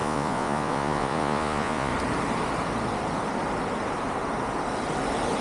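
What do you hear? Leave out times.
Road traffic.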